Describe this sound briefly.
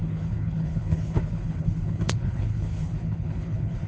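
Steady low rumble of a car's road and engine noise, heard from inside the cabin while driving.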